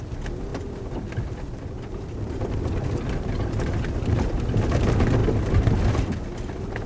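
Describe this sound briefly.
Road noise inside a Toyota RAV4 driving on a gravel canyon road: a steady low rumble and rushing of the tyres on gravel.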